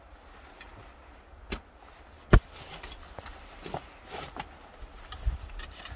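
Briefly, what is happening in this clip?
A T-handled metal digging bar being worked between volcanic rocks and dry grass to dig out roots: irregular clinks, knocks and scraping, with rustling in between.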